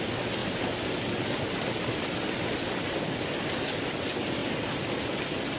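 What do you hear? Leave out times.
Running water rushing steadily in an even, unbroken hiss.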